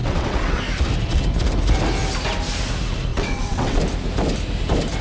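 Automatic rifle fire in a film's action soundtrack, a loud, dense din of shots.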